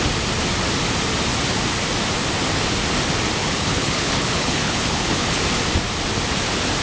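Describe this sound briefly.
Heavy flow of water pouring over the crest of a concrete sabo (erosion-control check) dam and crashing into the pool below: a loud, steady roar of falling water.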